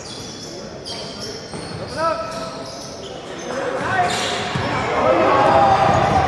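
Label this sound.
basketball game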